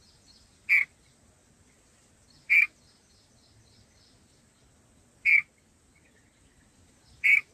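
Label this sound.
bulbul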